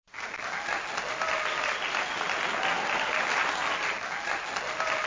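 Crowd applauding: dense, steady clapping that starts suddenly a moment in, with faint voices in the crowd.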